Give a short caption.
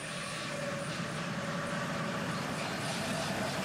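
Baureihe 70 steam tank locomotive: a steady steam hiss while it stands.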